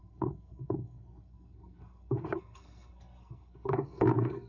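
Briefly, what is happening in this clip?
Irregular light knocks and taps of hands pressing dough into a metal muffin pan, the pan bumping on a tile counter.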